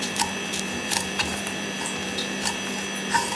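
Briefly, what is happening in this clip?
Garlic cloves being peeled and handled on a wooden cutting board, light clicks and rubbing.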